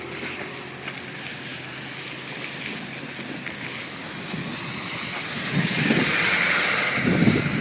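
Wind buffeting the microphone over a steady hiss, growing louder with gusty low rumbles over the last few seconds.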